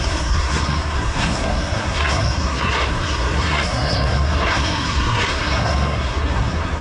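Electric RC aircraft motor and propeller whining in flight; the whine drifts slowly in pitch as the model moves around the sky, with low wind rumble on the microphone.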